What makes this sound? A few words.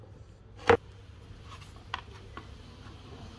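power tool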